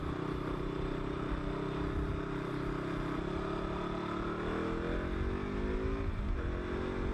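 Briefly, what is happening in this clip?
KTM RC motorcycle's single-cylinder engine running under way, its pitch repeatedly rising with the throttle and falling back as the rider shifts and eases off.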